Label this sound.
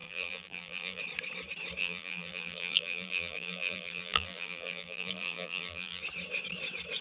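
pestle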